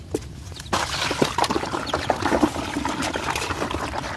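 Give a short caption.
A pack of dogs and puppies eating together from a metal bowl.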